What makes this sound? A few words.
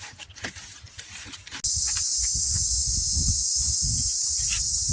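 cicadas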